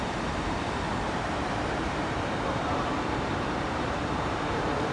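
Steady rushing background noise with no distinct events: the even hum of a large hall.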